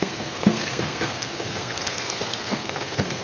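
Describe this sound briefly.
Steady rain falling through a leafy forest canopy: a constant hiss dotted with small drip impacts.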